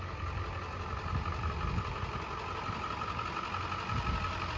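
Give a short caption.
Ford F550's 6.0-litre Power Stroke V8 diesel idling steadily.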